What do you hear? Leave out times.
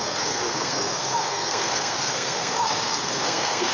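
Outdoor ambience.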